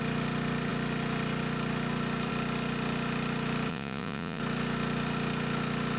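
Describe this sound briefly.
Small engine on a bowfishing boat running steadily at a constant idle, an even drone that never changes.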